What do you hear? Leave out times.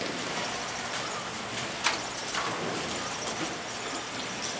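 Bowling alley din: a steady rumble of balls rolling down the wooden lanes, broken a few times by sharp crashes of pins being struck.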